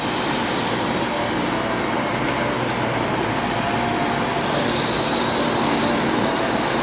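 Steady engine and road noise of a moving motor vehicle, an even rumble and hiss with faint tones coming and going.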